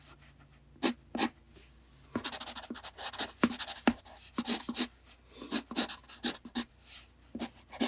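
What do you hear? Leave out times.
Graphite pencil scratching on paper.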